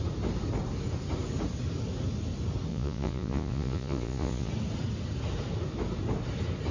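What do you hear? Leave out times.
Kintetsu 80000 series Hinotori electric train running past the platform: a steady rolling rumble with the wheels clacking over rail joints.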